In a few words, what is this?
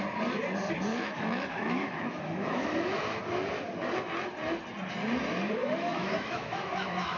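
drift car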